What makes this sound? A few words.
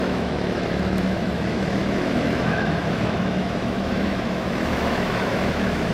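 race car engines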